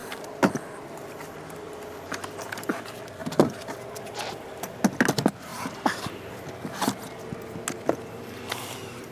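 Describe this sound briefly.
Clicks, knocks and rattles of a Cybex Priam baby stroller being folded, taken apart and loaded into a car's trunk.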